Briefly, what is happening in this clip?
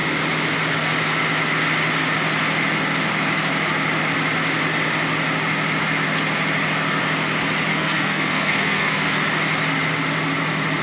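An engine running steadily.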